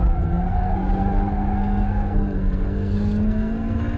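Toyota Altezza's engine accelerating hard on a race circuit, its note climbing steadily in pitch through a gear from about half a second in.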